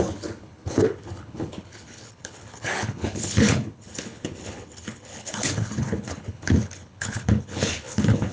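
Wired craft ribbon being unrolled, handled and cut with scissors: irregular rustling and crinkling with scattered clicks and light knocks on the table.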